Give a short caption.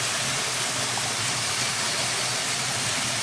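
Wood campfire burning with a steady hiss.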